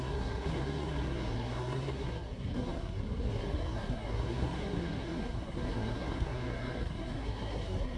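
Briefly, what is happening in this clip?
Side-by-side UTV engine heard from onboard, revving up and down again and again as it is driven across sand dunes.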